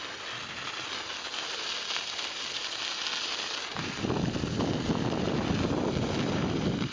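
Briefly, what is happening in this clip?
Bicycle tyres rolling steadily over snow-covered lake ice, heard as a constant hiss.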